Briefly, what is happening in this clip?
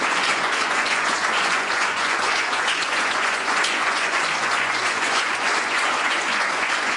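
Audience applauding steadily.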